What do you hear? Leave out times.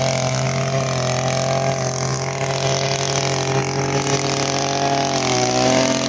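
Two-stroke brushcutter engine, a Husqvarna 143R-II, running at steady high throttle while cutting grass. Its pitch wavers slightly under load.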